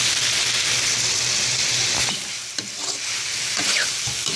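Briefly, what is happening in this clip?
Ham, bacon and ground pork sizzling in butter in an aluminium wok while a metal ladle stirs them.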